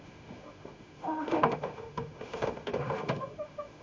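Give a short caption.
Domestic hens clucking in two spells of short, quick calls.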